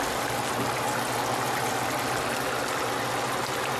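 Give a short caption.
A pot of thin khichuri simmering on a gas stove: a steady hiss with faint bubbling and popping, over a low steady hum.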